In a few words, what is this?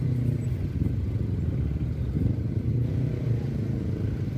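train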